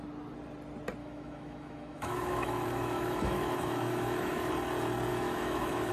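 KitchenAid K45SS stand mixer switched on about two seconds in, its motor whirring steadily as the flat beater mashes boiled potatoes in the steel bowl. There is a single knock about a second after it starts.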